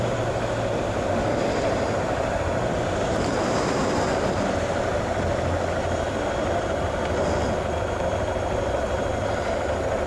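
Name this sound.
motorcycle engine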